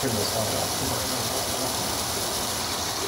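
Steady hiss of room tone, with a few faint spoken syllables in the first second.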